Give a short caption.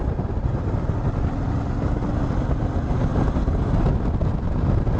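Motorcycle riding at speed: a steady rush of wind on an action camera's microphone over the running engine.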